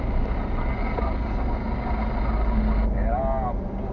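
Car driving slowly, heard from inside the cabin: a steady low engine and road rumble.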